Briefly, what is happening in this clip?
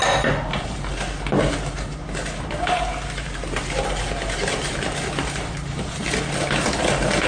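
Spatula stirring thick chocolate cake batter in a bowl, scraping around the sides, with several sharp knocks and clinks of the utensil and a glass dish against the bowl.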